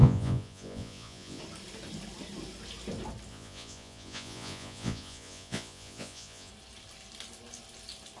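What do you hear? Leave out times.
Chicken thighs frying in a cast-iron casserole.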